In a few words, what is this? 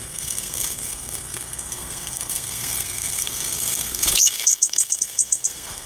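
cardinal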